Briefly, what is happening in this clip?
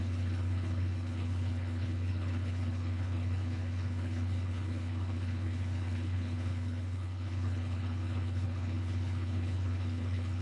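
Large diesel engine idling steadily with a deep, even hum.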